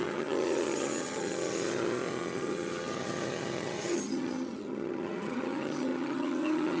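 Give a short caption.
Ford Mustang doing a burnout: the engine is held at high revs while the rear tyres spin in the smoke.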